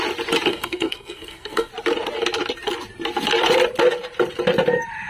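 Plastic crinkling and a run of sharp clicks and knocks as a hand handles a plastic container wired to a wooden post, with the sharpest knock about four seconds in.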